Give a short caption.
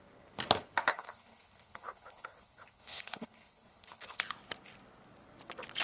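Irregular small clicks and taps of a hobby knife on a plastic cutting mat.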